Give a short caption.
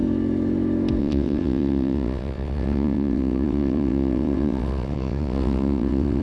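ATV engine running under throttle on a dirt trail, its pitch dropping briefly several times as the throttle is eased and rising again as it is opened, with a few knocks and clatters from the ride.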